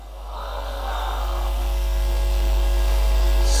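Electrical mains hum with a buzz of many evenly spaced overtones from a public-address system, swelling steadily louder during a pause in speech.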